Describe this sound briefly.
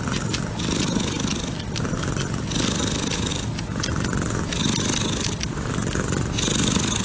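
Tabby cat purring softly and steadily while a roller massager is worked over its cheeks, a sign of contentment; the purr swells and fades with each breath.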